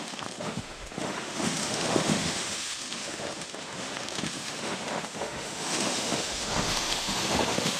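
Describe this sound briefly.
Boots crunching and scraping on loose shale scree in quick, continuous footsteps, with small stones rattling underfoot.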